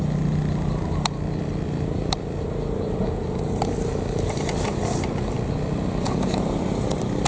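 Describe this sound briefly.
Steady low rumble like a running engine, with a few short sharp clicks.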